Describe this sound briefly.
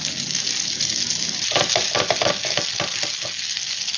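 Batter-coated bread slices sizzling in butter on a flat pan, a steady hiss.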